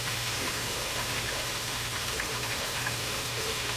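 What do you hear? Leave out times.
Food deep-frying in hot oil in a Farberware electric deep fryer: a steady sizzle.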